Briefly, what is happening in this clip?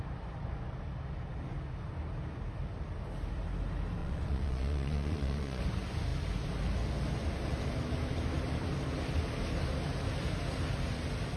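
Steady low rumble and hiss of a car driving along a flooded road, heard from inside the car.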